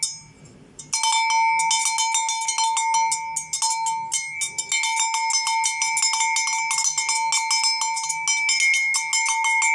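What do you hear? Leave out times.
Two small metal cowbell-type hunting-dog bells shaken one after the other, each ringing with a rapid run of clapper strikes.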